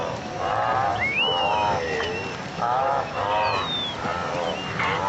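A wildebeest herd calling: a run of short grunting calls from several animals, roughly one a second, with a few thin whistled bird notes sliding in pitch over them.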